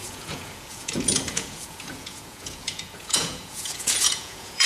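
Steel C-clamp being unscrewed and lifted off a rear brake caliper: scattered small metallic clicks and scrapes, then a louder metal clank near the end.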